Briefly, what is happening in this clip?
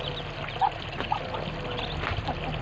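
A flock of ducklings peeping.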